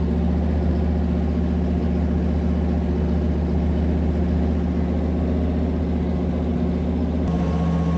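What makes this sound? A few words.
car engine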